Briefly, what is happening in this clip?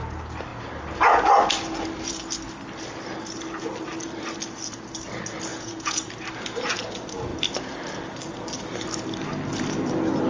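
Dog barking through a chain-link fence: about a dozen short, sharp barks in quick groups.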